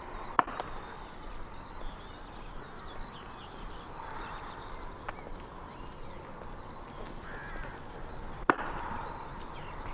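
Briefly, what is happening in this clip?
Footsteps walking along a countryside path, with birds singing all around and a crow cawing.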